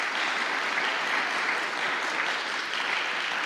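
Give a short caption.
An audience applauding.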